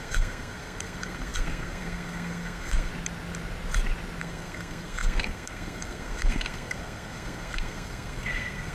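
Gerber fire steel, a ferrocerium rod, scraped with its striker over grass tinder. About eight short, sharp scrapes come roughly once a second at an uneven pace as the sparks are thrown at tinder that has not yet caught.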